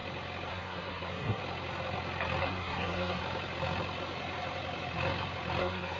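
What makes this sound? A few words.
backhoe loader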